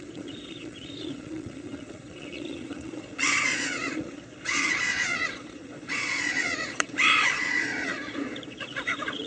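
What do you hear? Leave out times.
A flock of gulls calling.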